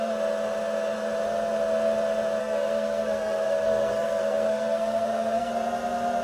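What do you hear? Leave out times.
FPV quadcopter motors and propellers whining at a steady, nearly constant pitch.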